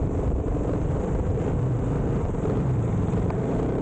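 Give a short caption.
Motorcycle engine running steadily under way, with heavy wind rumble on the microphone.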